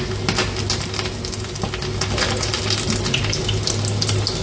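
Battered goby fish deep-frying in hot oil: a steady sizzle with frequent sharp, irregular crackles and pops.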